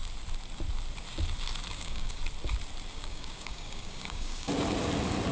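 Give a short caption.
Lobster tails grilling over hot charcoal on a clay tabletop grill: charcoal crackling and juices spitting in scattered sharp pops over a low hiss.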